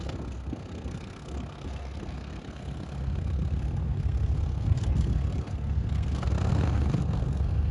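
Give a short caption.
Kaman HH-43 Huskie helicopter in flight, its intermeshing twin rotors making a steady low rotor beat.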